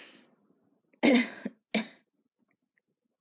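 A person coughing twice in quick succession about one and a half seconds in, after a soft breathy intake of air.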